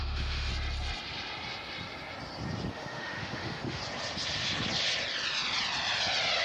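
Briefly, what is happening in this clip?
Jet aircraft flying a low pass.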